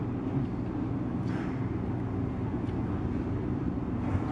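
A steady low mechanical hum fills the background, with a brief swell of hiss about one and a half seconds in and again near the end.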